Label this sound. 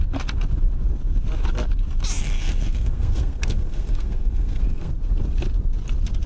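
wind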